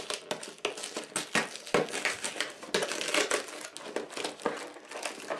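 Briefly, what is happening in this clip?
Clear plastic strapping and tape crinkling and crackling as hands pull and twist it against a cardboard box, with rustling of cardboard and paper.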